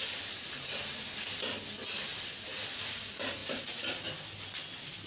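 Rice stir-frying in a metal kadai: a steady sizzle, with a metal spatula scraping and knocking against the pan again and again as it is stirred.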